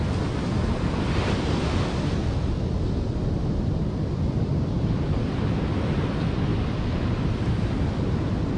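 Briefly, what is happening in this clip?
Ocean surf breaking and washing up a sandy beach, with wind buffeting the microphone in a steady low rumble.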